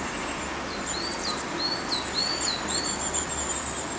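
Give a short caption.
Small garden songbirds calling: thin high notes again and again, and a few short runs of three or four quick slurred notes.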